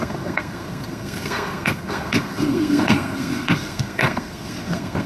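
Stones being knocked and fitted into the gaps of a stone wall: about six sharp clicking knocks, spaced roughly half a second to a second apart.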